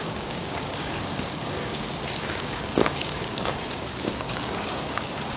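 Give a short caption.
Water dripping and trickling from a rock overhang onto stony ground.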